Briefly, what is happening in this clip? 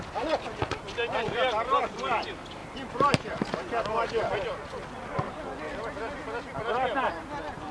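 Players calling and shouting to each other on an outdoor football pitch, with a few sharp ball kicks.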